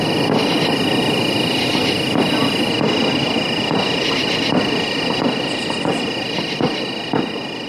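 Distant aerial firework shells bursting: about a dozen sharp reports, one every half second to a second, over a steady high-pitched drone of night insects. The sound fades out near the end.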